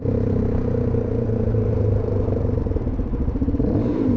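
Suzuki DR-Z400S single-cylinder four-stroke engine running while riding in traffic, heard close from the rider's position. Near the end the engine note rises briefly as it revs up and then falls back.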